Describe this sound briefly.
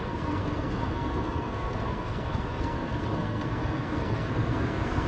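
Wind rushing over the microphone of a camera mounted on a bicycle riding at about 29 km/h, with tyre and road noise.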